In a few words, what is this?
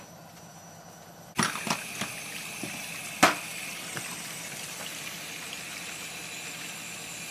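washing up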